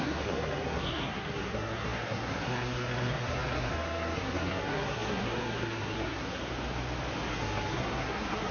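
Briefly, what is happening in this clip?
Steady city street traffic noise: a constant rushing hiss of passing vehicles with a low engine rumble that swells and fades as vehicles go by.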